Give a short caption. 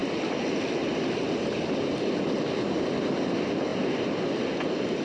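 Steady rush of ocean surf breaking and washing up the sand, with no change in level.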